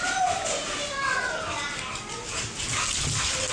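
A dog whimpering in a few short whines that rise and fall in pitch, followed near the end by louder rustling and low thumps.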